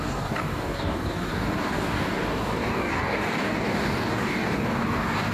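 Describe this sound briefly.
Scania R540's V8 diesel engine hauling a loaded nine-axle grain truck under load.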